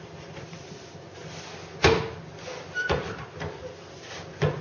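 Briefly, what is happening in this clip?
Aluminum wing rib and a wooden flange-bending tool knocking against a wooden workbench as the rib is positioned in the tool.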